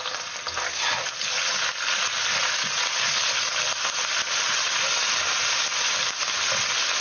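Minced garlic and ginger paste sizzling in hot cooking oil in a pan. The frying hiss gets louder about a second in and then stays steady as the aromatics cook until fragrant.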